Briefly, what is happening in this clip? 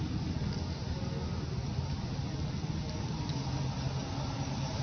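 Steady low rumble of road traffic, with a faint, even engine hum.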